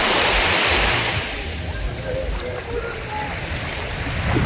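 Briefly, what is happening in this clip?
Sea waves breaking and washing in.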